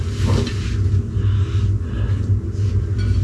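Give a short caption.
Steady low hum with a few faint, soft handling sounds.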